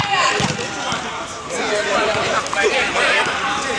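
A football struck hard, with two sharp thuds in the first second, the second one louder. Players shout over the rest of it.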